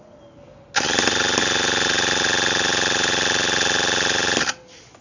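Electric starter spinning over the Toyan FS LF200 miniature two-cylinder four-stroke gasoline engine for nearly four seconds: a steady, even whir that starts and stops abruptly, with a sharp click or two. The engine does not catch, which the owner suspects comes from the fuel premix or carburetor tuning at altitude.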